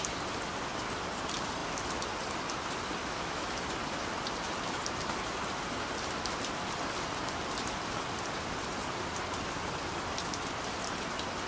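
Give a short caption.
Steady rain falling: an even hiss with scattered sharp ticks of single drops landing.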